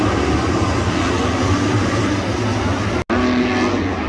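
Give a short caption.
Several motocross bikes racing, engines revving up and down as they power through corners and jumps.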